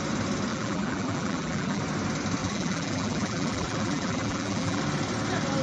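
A steady, faint hiss of background noise with no distinct events.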